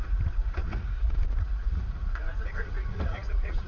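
A laugh ending right at the start, then a steady low rumble of wind buffeting the microphone aboard a small boat, with a few light knocks and faint voices.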